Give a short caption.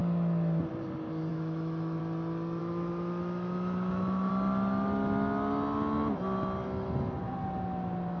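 2024 Triumph Street Triple RS's 765 cc three-cylinder engine on its stock exhaust, running under way with wind rush. The engine note rises and falls through the bends.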